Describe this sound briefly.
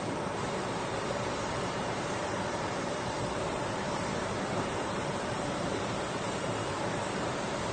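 Steady noise of a C-17 Globemaster III running on the ramp: an even rushing hiss with a faint whine.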